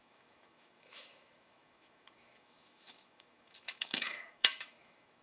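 Copper pipe being cut with a small tubing cutter: a faint scrape about a second in, then a cluster of clicks and metallic scraping about four seconds in, ending with a sharp ringing clink of copper.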